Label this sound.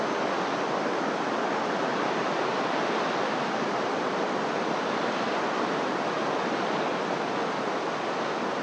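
ocean surf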